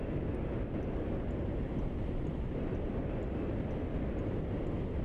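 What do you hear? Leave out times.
Hero Xtreme 160R motorcycle cruising steadily at speed: a loud, even rush of wind over the microphone mixed with engine and tyre noise.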